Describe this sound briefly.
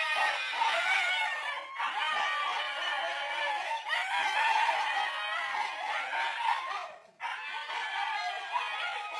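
A group of dogs, a husky among them, vocalising excitedly together.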